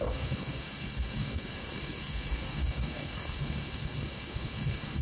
Soundscapes > Nature
Ravens in Redwoods Forest, Caws, Wings Batting, Spectral Isolated
Ravens flying in the Redwoods of Humboldt County, California. Cleaned up and honed in on the sounds using Izotope RX and Reaper.
atmosphere, soundscape, birdsong, wildlife, birdsounds, field-recording, spring, ravens, ambience, caws, fall, birds, redwoods, forest, echo, animal-sounds, raven, natural, echos, animal, wings, flying, caw, flutter, tweet, bird, nature, animals, ambient, woods